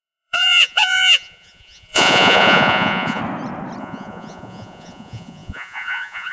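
Two short yelping calls about half a second in, then a single rifle shot whose report rolls away slowly over about three and a half seconds. Faint chirping calls follow near the end.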